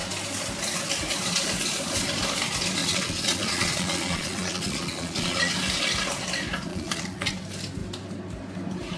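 Water sizzling and steaming in a hot steel wok, a loud hiss that surges again about halfway through. A metal spatula scrapes and clicks against the wok as the sliced water bamboo shoots are stirred.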